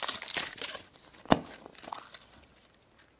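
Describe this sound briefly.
Thin foil wrapper of a plastic surprise egg being peeled off and crumpled by hand: a dense run of crinkling, tearing crackles.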